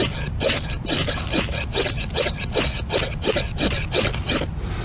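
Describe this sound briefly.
Ferrocerium rod struck repeatedly with a metal striker.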